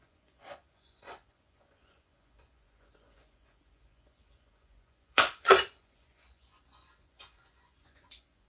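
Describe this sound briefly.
Thin sheet metal of a tin can being cut with a multitool's knife blade: a few scattered light clicks and scrapes.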